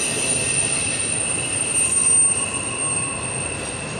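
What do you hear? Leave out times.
Freight train of autorack cars rolling past on a curve.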